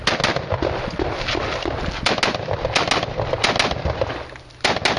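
AR-15 rifle fired in quick double-taps: five pairs of sharp shots. One pair comes right at the start, and the other four follow about half a second to a second apart in the second half.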